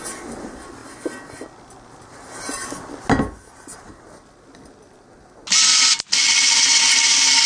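Sand scraping and a cast iron skillet being handled, with a knock about three seconds in. About five and a half seconds in, a handheld power drill with a wire wheel starts and runs steadily against the welded cast iron pan, with a high whine.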